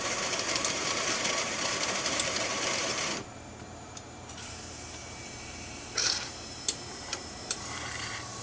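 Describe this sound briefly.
Super-automatic espresso machine making a shot.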